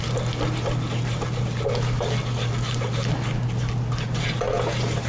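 A spatula stirring and scraping in a frying pan of bacon grease with brown sugar being mixed in: short scrapes and taps over a steady low hum.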